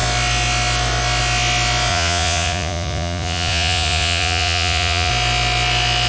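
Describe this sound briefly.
Bench buffer motor running steadily while a claw hammer head is pressed against its cloth buffing wheel charged with black compound: a constant hum with a rubbing hiss over it.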